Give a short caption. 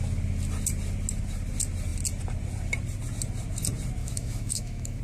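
Wooden rolling pin rolling out a potato-stuffed paratha on a wooden board.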